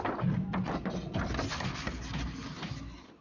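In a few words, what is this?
paper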